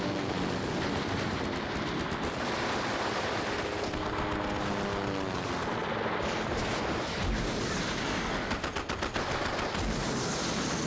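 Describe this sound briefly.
Sustained machine-gun fire from attacking helicopters, with explosions.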